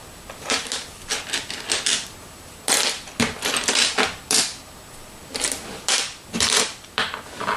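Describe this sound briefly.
Loose plastic Lego bricks clicking and clattering as a hand rummages through a pile of pieces and picks them out, in irregular clusters of sharp clicks.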